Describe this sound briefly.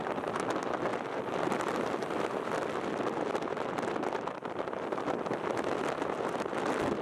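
Rough ocean surf breaking and washing over a rocky shore in strong wind, the wind buffeting the microphone throughout.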